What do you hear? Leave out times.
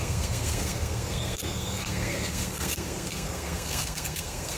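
Knife blade shaving curls down a wooden stick to make a feather stick: irregular short scraping strokes, some sharper and louder than others. A steady high insect trill runs behind.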